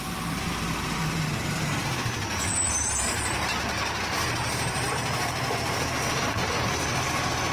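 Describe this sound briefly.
Iveco side-loader garbage truck's diesel engine running as it pulls up close, growing louder.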